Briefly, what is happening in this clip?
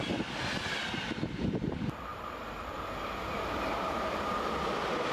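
Electric-hauled trains passing close by on the main line: first a red DB electric locomotive pulling a car-carrier freight train.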